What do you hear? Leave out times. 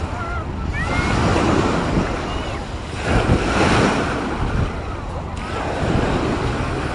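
Small waves washing onto a sandy shore, in surges, with wind buffeting the microphone and the voices of many bathers mixed in.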